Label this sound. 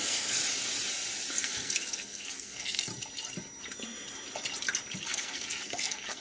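pouring liquid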